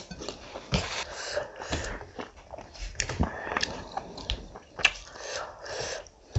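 Close-up chewing and wet mouth sounds of someone eating rice and curry, in short, irregular clicks and smacks.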